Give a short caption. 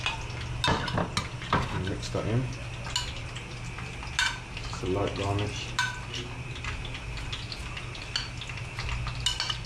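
Metal kitchen utensils clinking and scraping against pots and dishes while food is stirred, with irregular sharp clinks.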